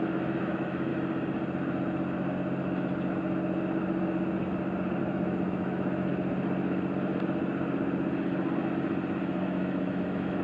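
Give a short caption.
Passenger riverboat's engine running with a steady drone as it sails past.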